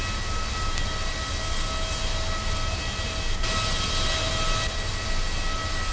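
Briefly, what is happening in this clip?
Steady whine of a parked jet airliner over a constant low rumble, with no rise or fall in pitch.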